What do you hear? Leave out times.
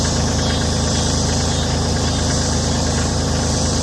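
Compact tractor engine idling steadily.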